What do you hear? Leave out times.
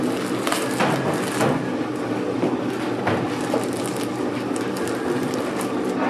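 Plastic bread bags crinkling and rustling in short bursts as sliced loaves are pulled out and handled, over a steady low mechanical hum.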